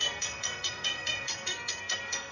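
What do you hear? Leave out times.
Amtrak Vermonter train's air horn sounding for a crossing: a faint blast.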